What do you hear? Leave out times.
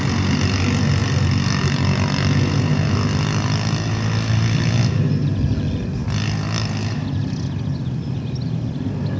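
Ride-on lawn mower engine running steadily.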